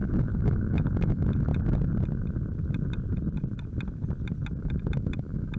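Bicycle riding along a tarmac path, recorded from a camera on the bike: a loud, steady low rumble of tyres and wind on the microphone, with many short sharp clicks scattered through it.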